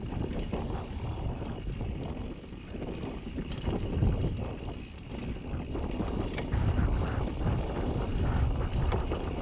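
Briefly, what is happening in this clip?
Downhill mountain bike riding over a loose dirt trail: the tyres rumble over dirt and rocks and the bike rattles and clicks over the bumps, with some wind on the microphone.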